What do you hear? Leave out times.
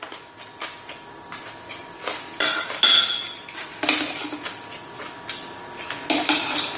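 Metal chopsticks and a metal spoon clinking and tapping against stainless steel food trays and ceramic bowls during a meal. The strikes come irregularly, some with a brief metallic ring, and bunch into quick runs of clinks now and then.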